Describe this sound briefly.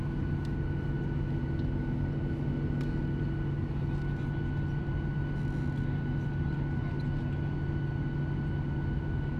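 Steady cabin drone inside a Boeing 737-800 standing on the ground, with its engines idling: a constant low hum with a few steady tones above it, unchanging throughout.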